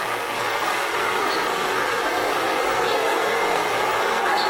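A steady rushing noise without rumble or strong swells, with three faint high chirps about a second and a half apart.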